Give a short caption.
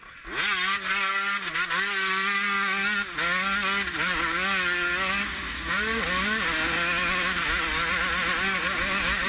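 1993 Honda CR125 single-cylinder two-stroke motocross bike ridden hard, its engine revving up and dropping back again and again as the rider works the throttle and shifts.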